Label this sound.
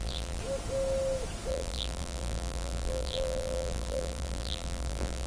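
dove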